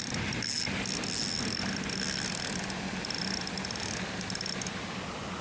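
Fishing reel clicking rapidly as it is worked, a fine ratchet-like ticking in two spells: one in the first second and a half, another from about three to five seconds in.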